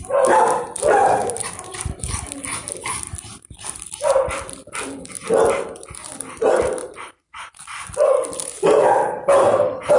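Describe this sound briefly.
Dogs barking in a shelter kennel ward.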